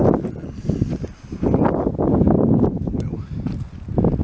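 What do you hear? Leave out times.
Muffled, indistinct talking close to the microphone.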